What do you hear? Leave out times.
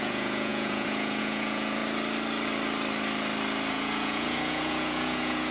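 Ford pickup mud truck's engine running hard under load as it churns through a deep mud pit on tractor tires.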